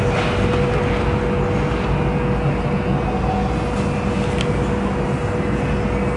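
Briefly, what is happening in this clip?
Steady background noise: a low rumble with a constant mid-pitched hum and a few faint clicks.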